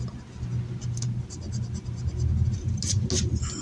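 A coin scratching the coating off a paper scratch-off lottery ticket: faint, with a few sharper scrapes about three seconds in.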